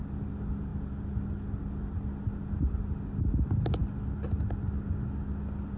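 Gusty thunderstorm outflow wind buffeting the microphone in low thumps that come thickest about two and a half to three and a half seconds in, over a steady low hum. A brief high chirp sounds about three and a half seconds in.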